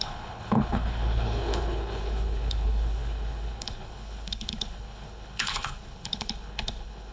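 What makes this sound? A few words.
computer keyboard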